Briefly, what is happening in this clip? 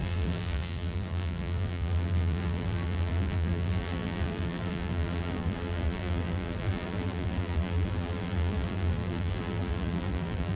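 Freight cars rolling past on a curve, a steady rumble of steel wheels on the rails.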